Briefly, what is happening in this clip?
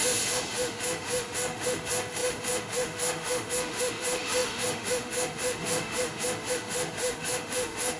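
CNC laser cutting machine working acrylic.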